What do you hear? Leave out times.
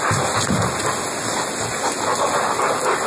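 Dogs panting faintly during rough rope play.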